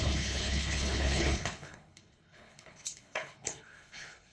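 Juki industrial sewing machine stitching fabric in one steady run of about a second and a half, then stopping. A few sharp clicks follow near the end as scissors snip the thread.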